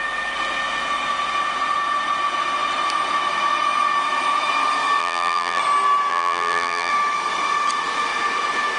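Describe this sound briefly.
Passenger trains passing station platforms. First comes the even noise of wheels on the rails.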